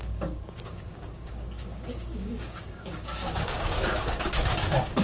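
Racing pigeons cooing in their loft. From a little past the middle there is louder rustling and handling noise as a pigeon is caught and held in the hands.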